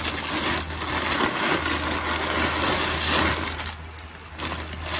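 Clear plastic packaging bag crinkling and rustling as it is handled and pulled open, easing off briefly near the end.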